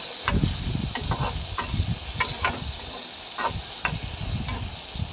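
Spatula stirring and scraping potato and pumpkin-peel strips in a metal karahi, with irregular clicks and knocks of the spatula against the pan over a faint frying sizzle.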